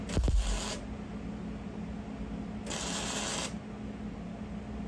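Two short bursts of stick-welding arc crackle as tack welds are laid on steel: the first starts with a low thump about half a second in and lasts about half a second, and the second comes around three seconds in and lasts under a second. A steady hum runs under both.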